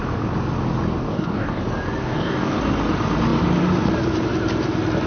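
A motor vehicle engine running, a steady hum that gets a little louder about halfway through.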